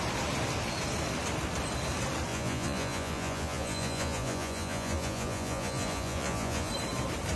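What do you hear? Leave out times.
Sago-pearl sieving machine running with a steady, dense rattle, with a stream of sago pearls pouring off its chute into sacks.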